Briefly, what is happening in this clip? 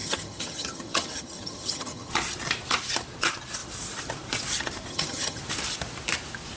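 A deck of oracle cards being shuffled by hand: scattered soft clicks and flicks of card edges.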